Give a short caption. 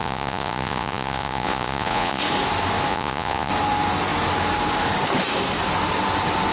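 Candy bar forming and cutting line running with a steady mechanical hum and whine.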